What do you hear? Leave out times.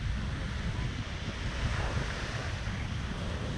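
Small waves breaking and washing up a sandy beach, a steady surf noise, with wind buffeting the action camera's microphone and adding a heavy low rumble.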